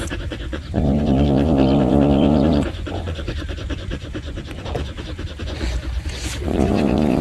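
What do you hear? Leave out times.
Dog panting steadily with its tongue out.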